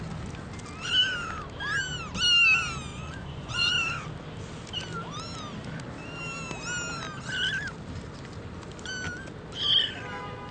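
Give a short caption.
Young kittens mewing over and over: short, high-pitched calls that rise and fall, one after another.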